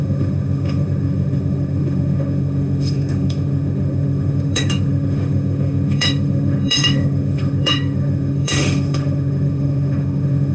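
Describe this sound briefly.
Cutlery clinking against a plate or dish now and then, in about a dozen and a half separate clicks.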